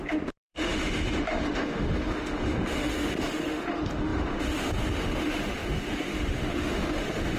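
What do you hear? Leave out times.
Mountain bike being ridden on a dirt trail: steady rolling tyre and drivetrain noise with scattered rattles and knocks as the bike goes over bumps.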